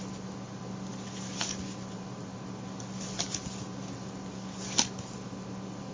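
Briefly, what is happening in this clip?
Magic: The Gathering trading cards being flipped through by hand, one card moved to the back of the stack at a time.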